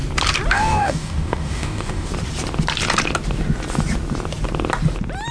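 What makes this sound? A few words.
kitten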